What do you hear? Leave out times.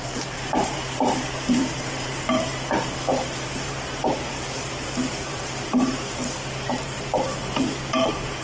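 Wooden spatula stirring sauce-coated fried tofu pieces in a non-stick pan.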